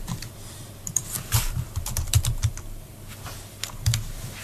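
Typing on a computer keyboard: scattered key clicks, with a quicker run of keystrokes about one and a half to two and a half seconds in.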